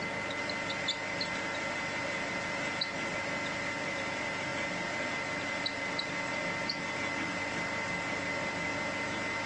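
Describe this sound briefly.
Metal lathe running steadily with a whine, its chuck spinning with a workpiece.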